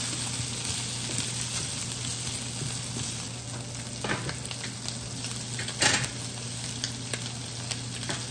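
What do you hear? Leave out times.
Bacon and snap peas sizzling in a frying pan, with a steady hiss and a few sharp knocks.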